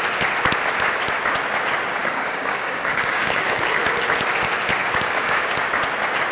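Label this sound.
applause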